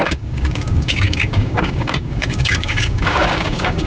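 Scattered light clicks, knocks and clinks of kitchen items and food containers being handled, picked up and set down, with the sharpest knocks about a quarter second in and about two seconds in.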